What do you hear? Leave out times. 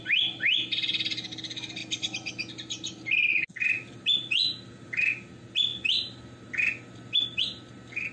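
Ruby-throated bulbul (kutilang emas) singing.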